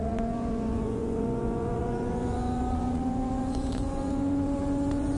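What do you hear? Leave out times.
Kawasaki Z800's inline-four engine pulling hard as the motorcycle accelerates in gear, its pitch climbing slowly and steadily, with wind rushing over the microphone.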